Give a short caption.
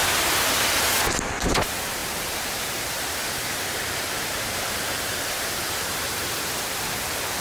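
Waterfall rushing at close range, a steady even roar of falling water.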